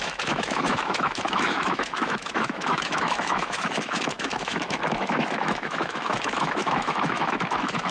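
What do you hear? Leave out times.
Hoofbeats of a group of horses on dry ground.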